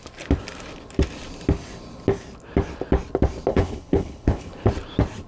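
Hangar 9 sealing iron worked over laminating film on a foam hull: a string of short knocks and rubs, irregular at first and then quickening to about three a second.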